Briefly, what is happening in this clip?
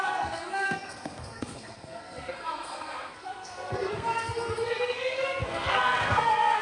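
A basketball bouncing repeatedly on a hard court floor during play, with players' voices calling out over it.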